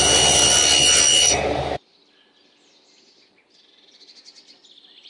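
Table saw ripping a pine tongue-and-groove board: a steady whine over the noise of the cut, growing louder, then stopping abruptly about a second in. Near silence follows, with faint high chirps.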